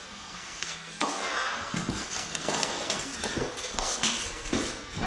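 Metal drywall taping knife scraping and knocking against a mud pan of joint compound: a run of irregular scrapes and clacks starting about a second in.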